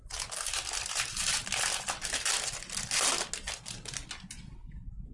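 Plastic wrapper of a Topps Series 1 baseball card pack crinkling and tearing as it is opened by hand, a dense run of crackles that is loudest a little past three seconds in and stops about four and a half seconds in.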